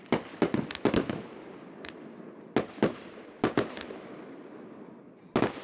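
Fireworks exploding: about a dozen sharp bangs of aerial shells and firecrackers, coming in clusters about a second apart, over a steady background din of more distant fireworks.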